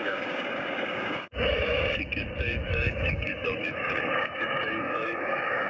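Ham radio transceiver's speaker playing single-sideband receive audio: static hiss with faint, garbled voices of distant stations. The audio drops out briefly about a second in, and a low rumble follows for about two seconds.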